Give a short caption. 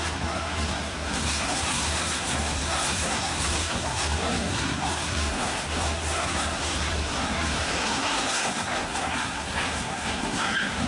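Covered hopper cars of a slow freight grain train rolling past, steel wheels on the rails making a steady rumble with scattered irregular clicks.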